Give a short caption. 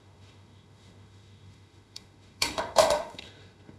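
Handling noises from unboxing a phone.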